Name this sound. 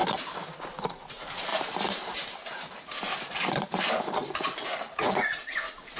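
puppies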